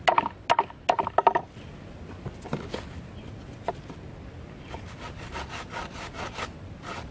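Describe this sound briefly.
Small hatchet chopping into a weathered wooden plank.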